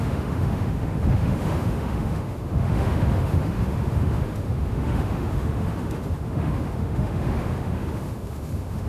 Tall Grass Prairie - Wind blowing in the countryside during spring, Tall Grass Prairie, Oklahoma, USA
Wind blowing in a field in Tall Grass Prairie Reserve. Sound recorded by a MS setup Schoeps CCM41+CCM8 Sound Devices 788T recorder with CL8 MS is encoded in STEREO Left-Right recorded in may 2013 in Oklahoma, USA.